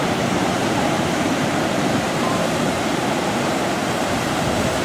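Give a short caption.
Surf breaking and washing over a shore of dark rounded stones, a steady rushing of waves and foam.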